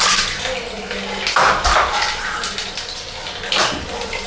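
Water pouring and dripping from a plastic packet into a plastic basin of water, with a sharp splash about one and a half seconds in and a smaller one near the end.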